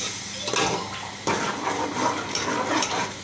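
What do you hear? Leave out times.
Chicken sizzling in a pot as it is sautéed (bhuna) with freshly added ground tomato-garlic-ginger paste and dry spices, while a cooking utensil stirs and scrapes it. A few sharp knocks of the utensil against the pot.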